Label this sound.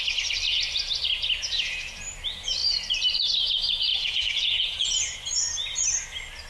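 songbird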